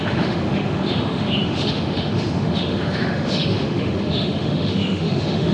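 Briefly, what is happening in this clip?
Many small birds chirping and calling throughout, over a steady low background hum of outdoor ambience.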